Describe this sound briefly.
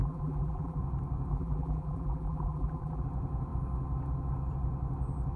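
A fishing boat's engine running steadily: a low, even drone with no change in pitch or level.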